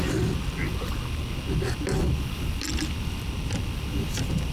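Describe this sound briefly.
Knocks and thumps in a fishing boat at uneven spacing, over a low rumbling handling noise, as a big flathead catfish is brought aboard.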